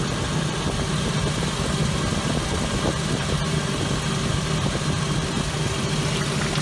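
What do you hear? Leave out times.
Jeep Cherokee XJ engine idling in neutral just after starting.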